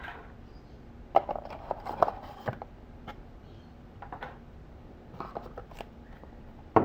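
Cardboard box and paper packaging being handled: scattered soft rustles, light taps and clicks, with a sharper tap near the end.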